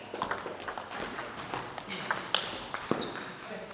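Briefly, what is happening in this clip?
Table tennis ball clicking sharply off the bats and the table again and again during rallies, with voices talking in the background of the hall.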